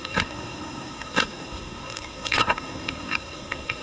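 A flashlight's switch clicked several times, sharp single clicks about a second apart with the loudest about two and a half seconds in, as the light is switched to a brighter mode.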